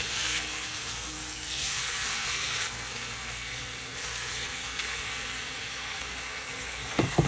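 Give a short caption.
Swai catfish fillets frying in hot vegetable oil in a pan.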